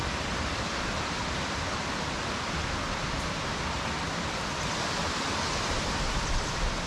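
Wind on the action camera's microphone: a steady rushing hiss over an uneven low rumble.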